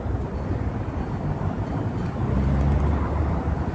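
A low outdoor rumble with a fainter hiss above it, swelling a little about two and a half seconds in.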